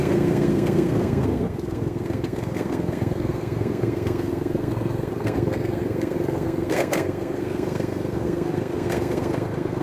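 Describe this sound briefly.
Motorcycle engine running steadily while riding along a road, heard from on the bike.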